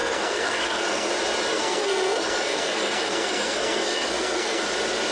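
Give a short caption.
Electric hair dryer blowing a steady stream of air on a wet cockatoo's feathers.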